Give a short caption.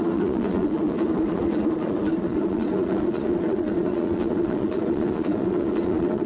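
Oil-fired Shay geared steam locomotive (Westside Lumber No. 12) working, heard inside its cab: a steady, even din with a fast, regular beat of light clicks running through it.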